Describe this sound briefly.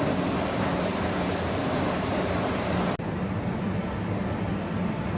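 Steady loud rushing hiss from a running CNC milling machine.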